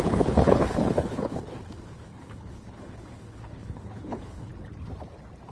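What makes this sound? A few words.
wind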